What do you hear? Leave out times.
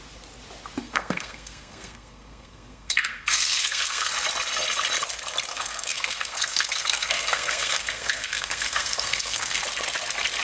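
Eggs frying in oil in a nonstick frying pan.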